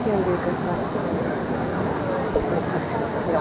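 A person speaks briefly at the start, then steady outdoor background noise with faint voices from spectators.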